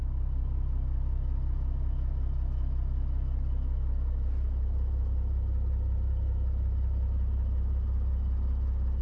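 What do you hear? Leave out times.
The heavy diesel engine of a 1989 Peterbilt 379 truck tractor idling steadily.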